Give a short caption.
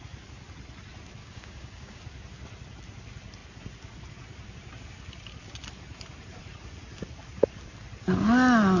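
Clams on a charcoal grill sizzling and bubbling in their shells as scallion oil is spooned onto them.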